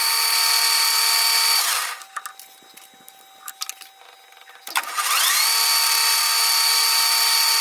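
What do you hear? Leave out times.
Metal lathe running with a steady high whine while it spins a steel shaft.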